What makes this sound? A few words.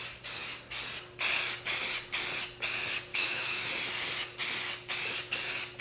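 spray can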